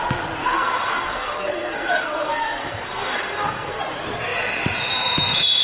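Basketball dribbled on a hardwood gym floor amid a hubbub of players' and spectators' voices. A few bounces come close together near the end, along with a short, high, steady tone.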